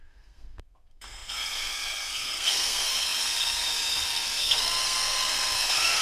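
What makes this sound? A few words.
cordless drill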